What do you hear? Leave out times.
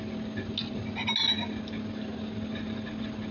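Tableware sounds of eating.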